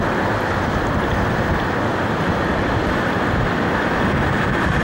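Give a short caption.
Waimakariri River in flood, fast brown water rushing and churning over standing waves in a steady wash of noise. Wind gusts on the microphone add an uneven low rumble.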